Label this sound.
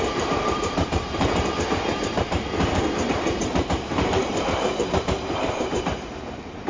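railway crossing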